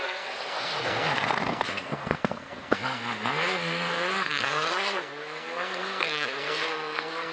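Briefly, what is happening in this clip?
Rally cars passing one after another, engines revving high and falling away as they lift and shift, in three loud passes.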